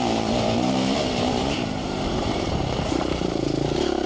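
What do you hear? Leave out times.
Enduro dirt bike engine running while ridden along a rough gravel track.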